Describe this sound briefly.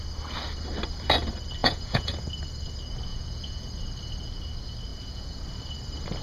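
Insects drone steadily at a high pitch.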